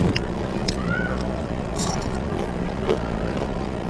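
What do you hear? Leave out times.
Close-up chewing of deep-fried pork, with a few short, sharp crunches at irregular moments, over a steady low hum.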